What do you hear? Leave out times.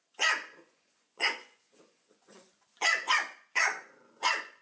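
A puppy barking: six sharp barks, two of them in quick succession, with a few softer yaps between.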